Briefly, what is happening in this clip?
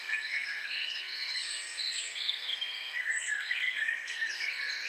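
Many small birds chirping and twittering at once, a dense, continuous chorus of short high calls overlapping one another.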